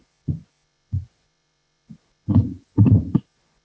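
Muffled low thumps, three about half a second apart. A louder cluster of knocks and rustling comes near the end.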